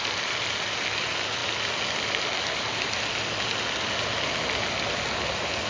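Steady rushing hiss of a pond fountain's spray falling on the water.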